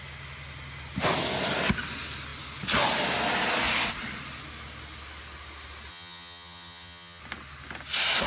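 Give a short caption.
Carpet-cleaning extraction wand on carpet, its vacuum hose pulling air and water through the floor tool.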